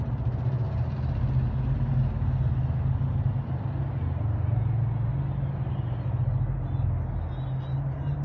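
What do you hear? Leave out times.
Steady low engine hum.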